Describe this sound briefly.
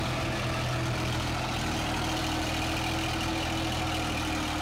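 Tractor diesel engine running hard and close by, a steady heavy drone.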